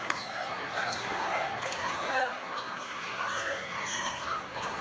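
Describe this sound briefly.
Basketball crowd shouting and cheering, with a basketball being dribbled on a hardwood court.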